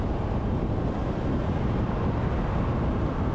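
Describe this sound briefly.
Steady road noise of a car driving at expressway speed: tyre roar and wind noise with no distinct events.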